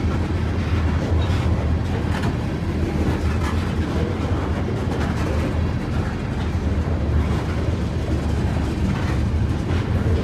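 Freight train of loaded tank cars rolling past: a steady rumble with repeated clicks from the wheels.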